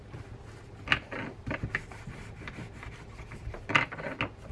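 Cloth rubbing and scrubbing the spinning reel's side case as it is cleaned, in short irregular scratchy strokes with a louder burst of wiping near the end.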